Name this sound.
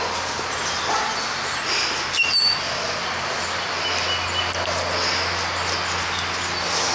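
bird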